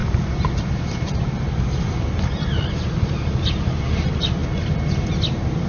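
A steady low rumble of wind on the microphone, with a few faint, short high chirps scattered through the second half.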